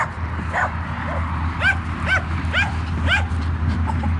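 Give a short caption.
Cockapoo puppies yipping.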